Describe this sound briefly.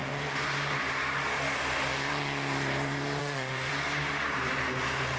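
Mitsubishi Lancer Evolution rally car's turbocharged four-cylinder engine revving hard through a run. The pitch holds high.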